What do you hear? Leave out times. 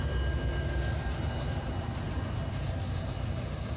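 Union Pacific Big Boy 4014's steam chime whistle sounding a chord of several notes.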